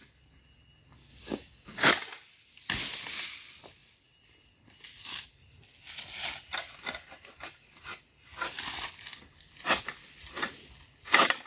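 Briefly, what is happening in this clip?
Oil palm fronds and dry frond litter cracking, snapping and rustling as fronds are cut with a long-pole harvesting sickle and trodden underfoot. A series of sharp cracks.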